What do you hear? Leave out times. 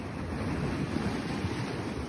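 Sea surf washing in and sloshing around a rocky outcrop, a steady rush that swells and eases with each surge.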